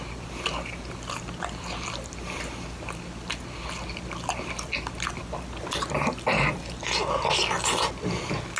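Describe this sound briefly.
Close-miked eating of baked chicken by hand: wet chewing with frequent sharp lip-smacking and mouth clicks, and finger licking.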